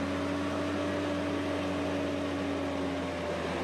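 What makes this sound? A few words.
forklift engine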